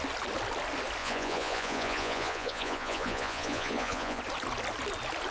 Sounds of rural area - river 2
| - Description - |
Water flowing down a small river